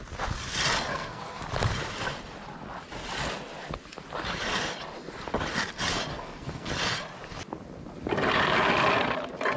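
Handmade cranberry combine (berry scoop) pushed repeatedly through bog moss and cranberry vines: a series of rustling strokes about once a second, the longest and loudest about eight seconds in.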